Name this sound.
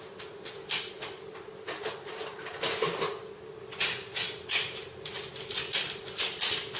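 dog claws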